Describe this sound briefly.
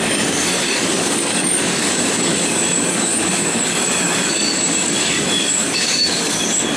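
Freight train of covered hopper cars rolling past with a steady rumble of wheels on rail and high, steady wheel squeal.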